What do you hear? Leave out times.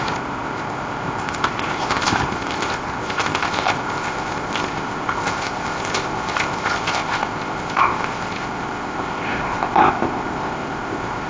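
Clear plastic protective film crinkling and crackling in irregular snaps as it is peeled and pulled off a plastic lamp shade and base.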